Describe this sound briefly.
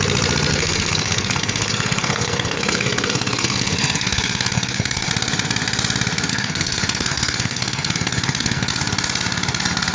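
A vehicle engine running loud and close with a rapid, even firing beat.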